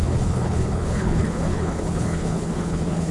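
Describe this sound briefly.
A low engine rumble, like a passing vehicle, fading steadily away.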